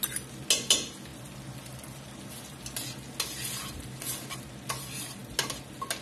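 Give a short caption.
Tongs stirring mushrooms, carrots and shallots in a stainless steel stockpot, clicking and scraping against the pot at irregular moments. Underneath, the white-wine liquid simmers with a steady sizzle as it starts to cook off the alcohol.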